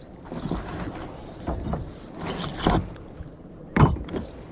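Knocks from a kayak on the water, about one a second, the loudest near the end, over a steady rush of background noise.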